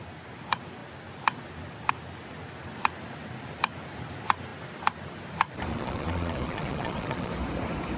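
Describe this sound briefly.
A cleaver chopping a vegetable on a wooden cutting board: about nine sharp, separate knocks at an uneven pace.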